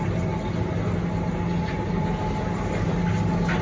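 Steady low hum of kitchen machinery running, with a faint steady whine over it and a short click near the end.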